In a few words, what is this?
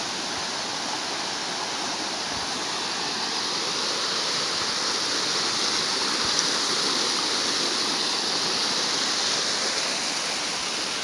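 waterfall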